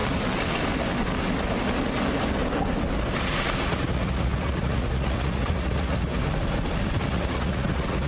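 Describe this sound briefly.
Flash flood: a surge of muddy water and rocks rushing down a stony channel, a steady heavy rushing noise with a deep low rumble.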